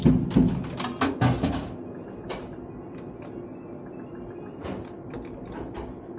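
Quick run of mechanical clicks and clacks from a coin-operated bar slot machine for about two seconds, then scattered single clicks, with a small cluster of them about five seconds in.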